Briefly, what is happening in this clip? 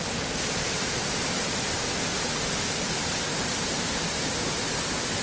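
Waterfall: a loud, steady rush of falling water with no change throughout.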